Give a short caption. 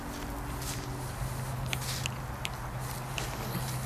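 Gloved hands digging and sifting through loose potting soil on a plastic tarp: irregular rustling, scraping and crunching. A steady low hum runs underneath.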